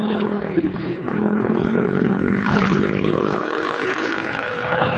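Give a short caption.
Motor vehicle engine running close by.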